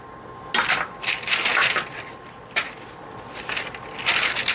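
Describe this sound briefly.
Parchment paper crinkling and rustling in a string of short bursts as it is lifted and smoothed over a baking sheet, with a few sharp clicks among them.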